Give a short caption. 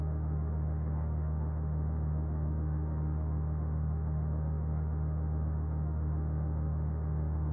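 Steady low drone of a ship's engines and machinery: an unchanging deep hum that neither rises nor falls.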